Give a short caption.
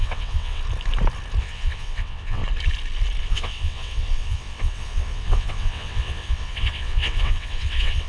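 Mountain bike being ridden along a trail: a steady low rumble with scattered clicks and knocks from the bike throughout.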